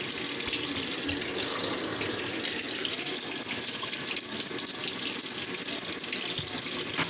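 Water pouring in steady streams from the dispenser into the tub of a Consul Maré CWL10 top-loading washing machine as it fills.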